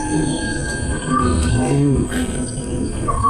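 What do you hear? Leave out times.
Birds calling outdoors: repeated short whistled and warbling calls, some gliding down in pitch, over a steady high-pitched hiss.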